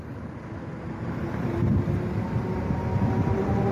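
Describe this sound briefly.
Electric tram passing in city traffic over steady traffic noise.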